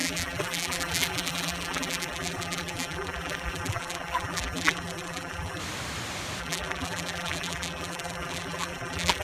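Steady rushing of flowing water, with a few faint clicks from footsteps on the stony path. The rush drops off suddenly near the end.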